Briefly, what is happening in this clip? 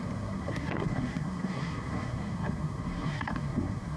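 Small waves lapping and slapping against a plastic sit-on-top kayak hull, with scattered light ticks and knocks over a steady low hum.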